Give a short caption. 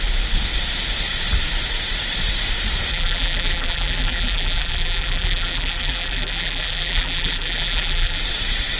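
Large waterfall close by: a steady, unbroken roar of falling water, with irregular low thumps underneath.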